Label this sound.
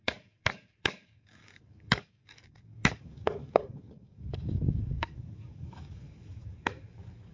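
rubber mallet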